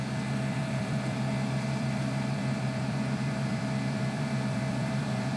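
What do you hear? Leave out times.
New Holland CX6.80 combine harvester running steadily at working revs as it cuts wheat and unloads grain through its auger into a trailer alongside. A constant low hum with a steady whine above it.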